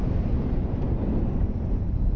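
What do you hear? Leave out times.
Heavy wind rush on the microphone of a motorcycle riding at speed, with the engine running underneath.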